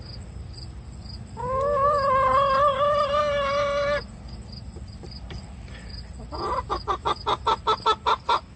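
A chicken gives one long, drawn-out call that rises at the start and then holds for about two and a half seconds, and about six and a half seconds in it breaks into a quick run of short clucks, roughly seven a second.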